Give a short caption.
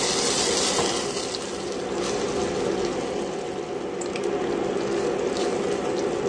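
Thick curry sauce being ladled into a bowl: a wet pour and slop, with a few faint clicks of the metal ladle over a steady hiss.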